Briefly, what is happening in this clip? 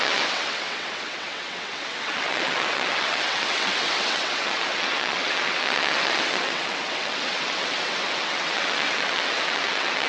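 Surf breaking on a sandy shore.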